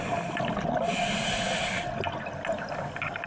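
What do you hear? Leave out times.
Scuba diver breathing through a regulator underwater.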